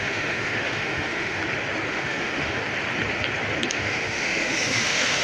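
Muddy floodwater from a flash flood after heavy rain, rushing across open ground with a steady rushing noise.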